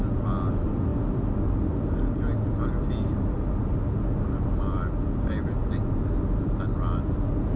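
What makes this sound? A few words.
car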